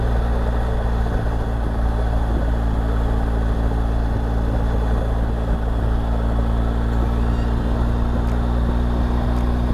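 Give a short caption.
Motorcycle engine running at a steady speed while riding, an even hum with a constant rushing noise over it.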